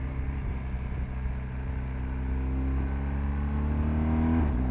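BMW R 1250 GS's 1254 cc boxer-twin engine running under load while riding uphill, its pitch rising slowly. There is a brief break and a slight drop in pitch near the end.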